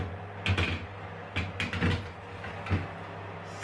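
A metal baking tray being slid into an oven, knocking and clattering several times against the oven's rails and rack as it is pushed in.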